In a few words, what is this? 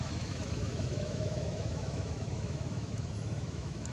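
background noise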